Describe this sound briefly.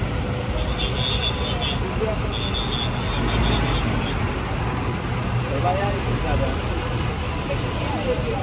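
Street noise of idling vehicle engines with people talking in the background.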